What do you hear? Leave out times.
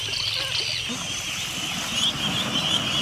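A large flock of ducklings peeping continuously, a dense mass of high cheeping.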